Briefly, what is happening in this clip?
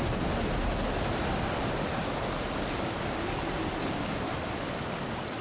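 Steady rushing of heavy rain and wind from a thunderstorm, slowly fading out.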